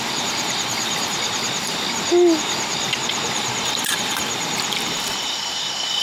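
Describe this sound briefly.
Frogs calling at night: about ten short calls at irregular intervals.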